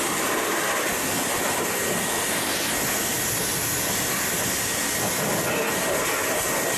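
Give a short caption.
High-pressure washer jet spraying water onto the tractor's body and tyres: a steady hiss that swells and dips a little as the jet moves, with a faint steady whine under it.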